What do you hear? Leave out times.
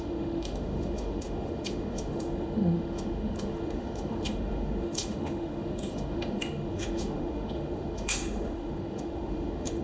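Metal fork clinking and scraping against a plate in scattered small clicks.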